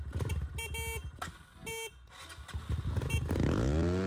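Dirt bike engine running, with a rev up and back down near the end as the throttle is twisted; the engine runs despite the fear of water in the muffler. A few short horn-like toots sound over it early on.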